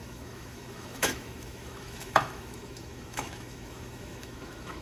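Blue crabs being laid into a stainless steel stock pot, their shells knocking against the metal about once a second, three knocks in all, the middle one loudest with a short ring. Under them a faint steady hiss from the steaming pot.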